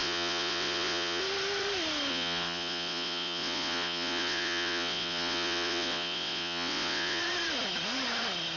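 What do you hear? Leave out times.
SH PT21-P3 nitro glow engine of a 1/8-scale RC buggy revving up and down with the throttle.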